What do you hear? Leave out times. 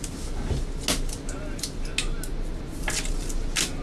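Trading cards and a foil pack wrapper being handled: scattered crisp snaps and rustles of card on card.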